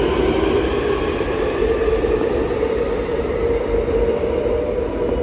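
Busan Metro Line 3 train running on the rails: a motor whine that climbs a little in pitch and then holds steady, over the rumble of the wheels, easing off slightly near the end.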